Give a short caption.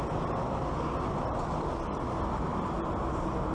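Steady wind rush on a bicycle-mounted camera's microphone while riding beside road traffic.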